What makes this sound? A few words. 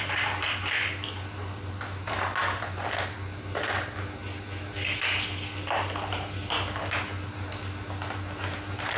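toy blocks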